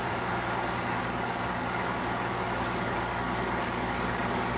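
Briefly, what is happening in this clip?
Boat motor running steadily while the boat is under way, with constant wind and water noise.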